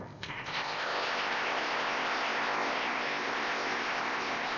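Studio audience applauding. The applause breaks out suddenly about half a second in and stays at a steady level.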